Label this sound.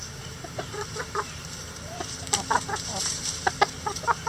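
chicken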